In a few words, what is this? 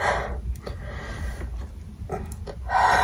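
breathing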